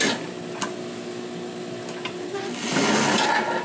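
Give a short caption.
Juki industrial flatbed sewing machine stitching in several short runs, pad-stitching canvas, over a steady hum, with small clicks between the runs while the fabric is turned and repositioned.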